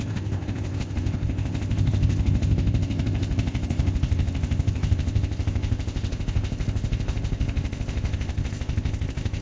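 The engine driving a tubewell pump runs steadily with a fast, even beat. Water gushes from the outlet pipe and splashes into the concrete tank.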